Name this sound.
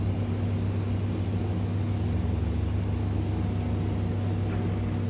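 crane truck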